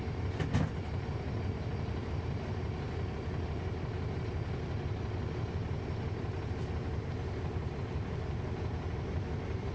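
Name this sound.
bus engine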